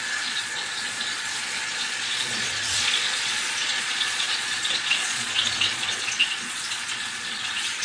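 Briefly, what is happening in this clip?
Seasoned chicken breasts sizzling in hot oil in a frying pan as more pieces are laid in, a steady hiss with small crackles that slowly grows quieter.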